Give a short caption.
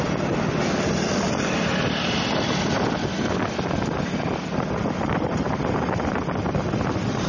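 Wind buffeting the microphone on a moving motorcycle taxi, mixed with the rumble of the ride and the surrounding city traffic.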